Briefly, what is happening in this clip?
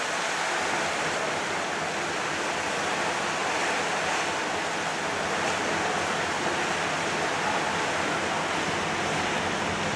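Steady rushing noise of wind and sea water from the deck of a ship under way, with a faint low hum underneath.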